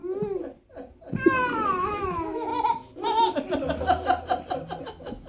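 Baby squealing and laughing: a long high squeal about a second in, then a run of quick, rhythmic giggles.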